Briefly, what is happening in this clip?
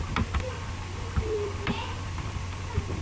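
Computer mouse clicking, about ten separate sharp clicks at irregular intervals, over a steady low hum.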